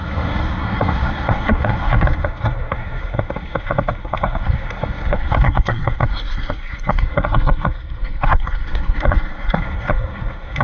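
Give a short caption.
Mountain bike descending a rough dirt trail: a steady rushing rumble of tyres over the ground.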